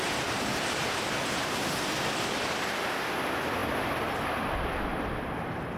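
Coupled E5 and E6 series Shinkansen passing through the station at high speed: a loud rushing roar of air and wheels that fades over the last few seconds as the tail goes by.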